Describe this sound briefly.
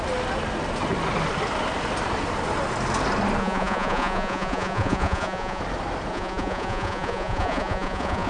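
City street traffic: cars and small trucks running along the road at low speed.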